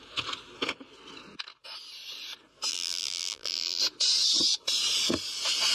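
A few light knocks as the painted wooden fretwork piece is handled and turned over. Then an aerosol can of matte black spray paint hisses in several short bursts through the second half.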